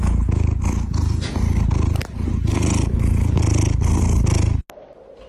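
Domestic cat purring loudly right at the microphone, a deep steady pulsing purr that cuts off abruptly about four and a half seconds in.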